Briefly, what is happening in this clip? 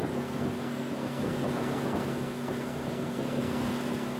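A Yamaha 50 hp outboard motor runs steadily at cruising speed. Its steady hum is mixed with the rush of the wake and wind on the microphone.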